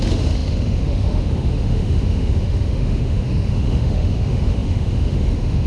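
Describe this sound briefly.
A column of motorcycles and scooters running at idle, a steady low rumble.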